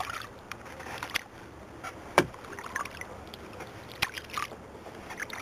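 Kayak paddling: water sloshing and dripping off the paddle, with a few sharp knocks. The loudest knock comes about two and a half seconds in.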